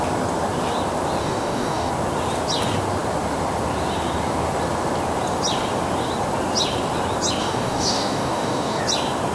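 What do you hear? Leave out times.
Small birds chirping: short, high chirps, irregular and repeated, over a steady background hiss of outdoor ambient noise.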